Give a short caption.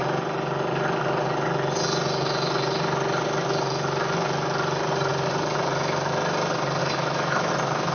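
NKR-100MPA underground pneumatic drilling rig running: a loud, steady mechanical din of rapid hammering over a constant hum.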